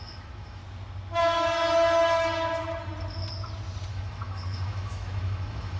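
Approaching diesel locomotive sounding one long horn blast that starts about a second in and then fades, over a steady low rumble of the oncoming train.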